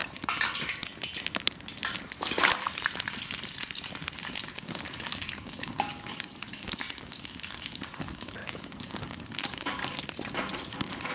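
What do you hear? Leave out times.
Wood fire crackling in a fire pit, with many sharp cracks, while homemade fries sizzle in a small pot of oil on the grill grate above it.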